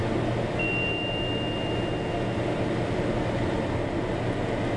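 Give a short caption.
TBM 850's Pratt & Whitney PT6A turboprop running at idle just after start, heard in the cockpit.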